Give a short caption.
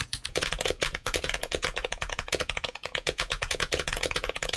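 Fast, continuous typing on a James Donkey A3 75% mechanical keyboard.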